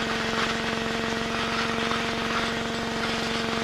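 Challenger II ultralight's engine running steadily at low power, a constant even hum with fine rapid pulsing and no change in speed.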